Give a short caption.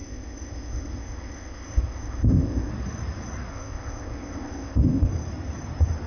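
Distant fireworks shells bursting.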